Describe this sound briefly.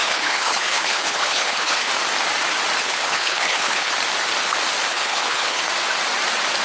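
Heavy rain falling steadily in a dense, even hiss.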